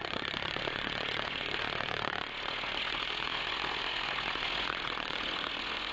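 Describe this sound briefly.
Weed Eater string trimmer running steadily at high speed.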